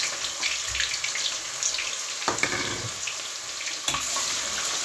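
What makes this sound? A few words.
frying onions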